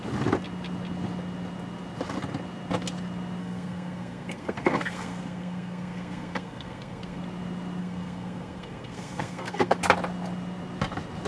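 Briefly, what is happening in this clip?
Scattered sharp clicks and short rustles of small parts being handled on a workbench, over a steady low hum that swells and fades in slow, even pulses.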